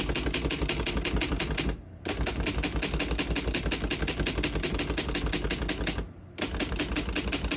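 Manual keystrokes on a 1936 Underwood No. 12 typewriter: type bars striking the platen in quick, even clicks, about eight a second, in three runs broken by two brief pauses.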